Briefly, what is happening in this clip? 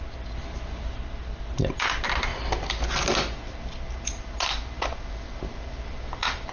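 Irregular small clicks and taps of a plastic Lego 9V train connector and small tools being handled.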